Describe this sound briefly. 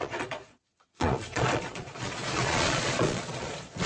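Split firewood knocking and clunking as pieces are handled and stacked beside a wood stove.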